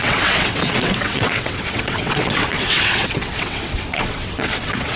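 Hiking backpack rustling as it is swung onto the back and its straps pulled and fastened, with scattered sharp clicks and knocks from the strap buckles.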